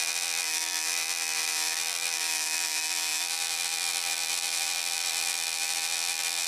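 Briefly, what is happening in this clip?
Kubota compact tractor's diesel engine running steadily.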